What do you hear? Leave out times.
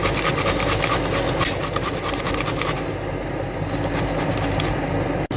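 Zucchini being grated on a hand grater.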